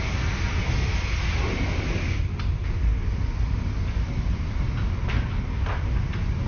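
High-pressure car-wash wand spraying water onto an aluminium boat hull: a steady loud hiss with spatter, easing a little about two seconds in, with a few short knocks.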